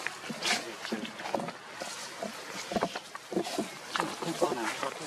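Voices chattering in short, broken bursts, with scattered clicks and rustles among them.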